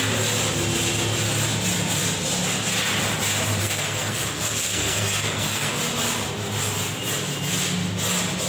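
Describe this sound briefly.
Chalk rubbed in quick repeated strokes on a chalkboard, shading in an area: a faint, continuous scraping.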